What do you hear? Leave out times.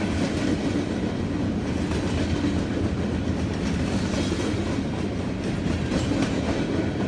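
Freight cars rolling past at close range, their steel wheels clacking over the rail joints in a steady, loud rumble.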